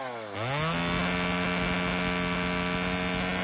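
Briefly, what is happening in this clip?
1985 Homelite Little Red XL two-stroke chainsaw idling.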